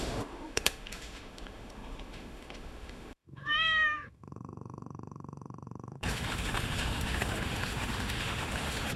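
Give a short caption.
A sequence of animal clips rather than one sound.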